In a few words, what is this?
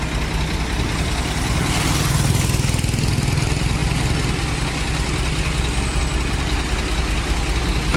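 diesel engine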